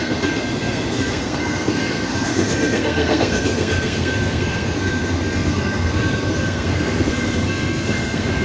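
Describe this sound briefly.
BNSF double-stack container freight train rolling past close by: a steady rumble of wheels on rail.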